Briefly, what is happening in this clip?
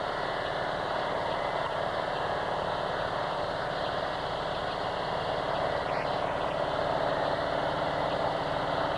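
Portable circular-blade sawmill running steadily, its engine and spinning blade sawing through a log into a beam.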